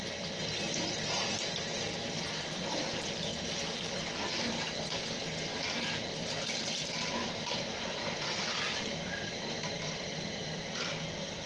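Chicken stock poured from a metal bowl into a pot of tomato stew: liquid running and splashing in irregular gushes over a steady hiss.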